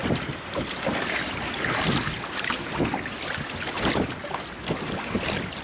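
Wind buffeting the microphone and small waves slapping against a boat's hull, with irregular knocks and splashes.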